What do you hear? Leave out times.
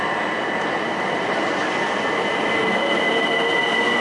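Bombardier Electrostar Class 377 electric train pulling away and accelerating past. Its electric traction motors whine, with tones that slowly rise in pitch as it picks up speed, over the steady noise of wheels on the rails.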